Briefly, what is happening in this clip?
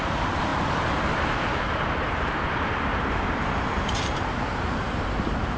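City road traffic.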